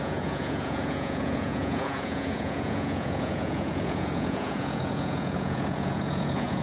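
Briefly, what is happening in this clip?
Mahindra Yuvo 575 tractor's diesel engine running steadily under load while driving a PTO shredder that chews up coconut fronds.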